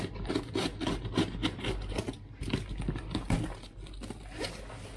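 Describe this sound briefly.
Box cutter slicing through packing tape and cardboard, and cardboard flaps being pulled open: an uneven run of scrapes, crackles and small clicks.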